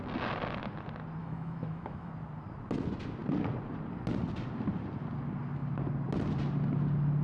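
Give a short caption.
Distant aerial fireworks shells bursting.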